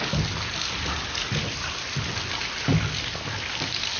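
Footsteps at a walking pace on a rocky trail, with a soft thud every half second or so under a faint crackling hiss, and one stronger knock near three seconds in.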